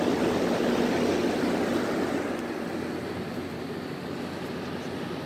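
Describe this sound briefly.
Haier window air conditioner running: the fan blows a steady rush of air with a steady hum.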